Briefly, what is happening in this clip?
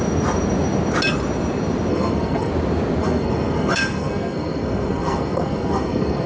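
A pair of 20 kg kettlebells clinking and clanking in about five short, sharp metallic knocks, spread unevenly, as they are racked at the chest, jerked overhead and lowered. Steady background noise runs underneath.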